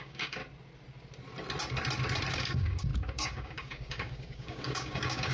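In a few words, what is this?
diesel engine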